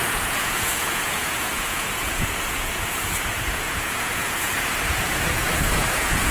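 Steady rushing wash of sea surf, with a brief faint voice just after the start.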